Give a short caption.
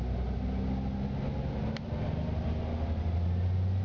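Cabin sound of a 2007 Eldorado National EZ Rider II transit bus with a Cummins B Gas Plus natural-gas engine and Allison automatic transmission.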